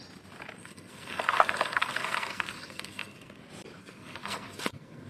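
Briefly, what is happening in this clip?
Dry grey gritty lumps crumbled by hand in a plastic bucket.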